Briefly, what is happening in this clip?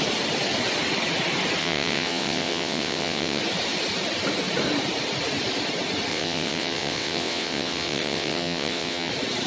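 Fast-flowing mountain river rushing over boulders: a steady, even rushing noise that holds at one level throughout.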